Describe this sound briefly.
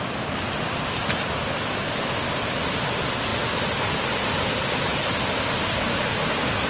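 Steady rushing of a tall waterfall, over 100 m high, heard close to its edge.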